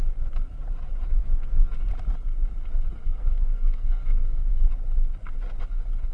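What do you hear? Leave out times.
Continuous rumble of wind on an action camera's microphone while riding a Canyon Spectral AL mountain bike fast over gravel and dirt trail, with the rattle of the bike and many small knocks as it goes over bumps.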